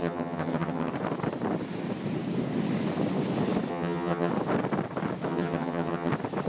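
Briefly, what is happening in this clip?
Steady rush of sea water along a boat's hull, mixed with wind buffeting the microphone.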